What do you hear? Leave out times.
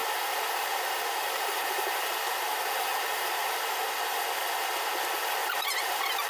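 Dremel-type rotary tool running steadily at a middling speed setting, its fine rubberized abrasive bit polishing carbon buildup off an aluminium cylinder head's combustion chambers.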